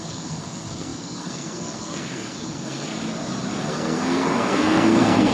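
A car driving past, growing louder over the last two seconds, with a hum that rises and falls in pitch as it goes by.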